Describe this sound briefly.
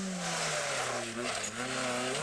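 A rally car's engine approaching at speed.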